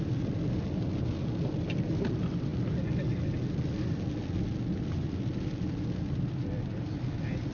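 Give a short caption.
Car cabin noise while driving a wet highway in heavy rain: steady tyre and road noise with rain on the windshield.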